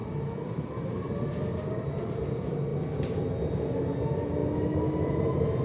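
Tram heard from inside the car while accelerating: the electric traction motors whine, rising slowly in pitch, over a steady rumble of wheels on the rails.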